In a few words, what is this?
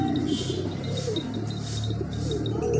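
pigeon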